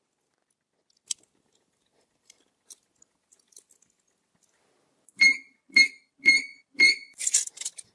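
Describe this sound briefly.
Metal handling sounds while a steel tape measure is laid along a ball screw with its ball nut.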